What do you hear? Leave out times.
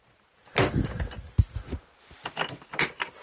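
A plastic waste pail being handled.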